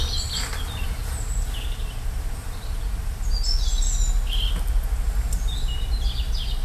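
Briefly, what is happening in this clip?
Small wild birds chirping in short, high calls scattered throughout, over a steady low background rumble.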